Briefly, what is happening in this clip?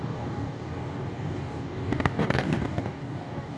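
Gas furnace motor running with a steady mechanical hum.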